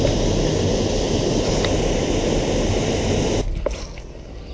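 Steady rumbling rush of outdoor noise, heaviest in the low end. It cuts off abruptly about three and a half seconds in, leaving quieter ambience with a few faint clicks.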